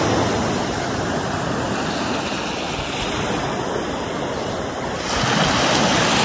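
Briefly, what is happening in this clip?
Small sea waves washing up onto the shore and draining back.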